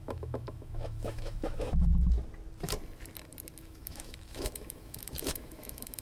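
Worn supercharger pulley bearing on a Mercedes M113K engine clicking and rattling irregularly as the pulley is handled and turned by hand; the bearing has play. A dull thump about one and a half seconds in.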